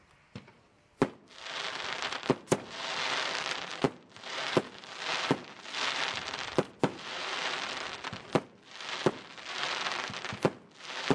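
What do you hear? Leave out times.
Party Power 207 firework battery firing a rapid volley of shots.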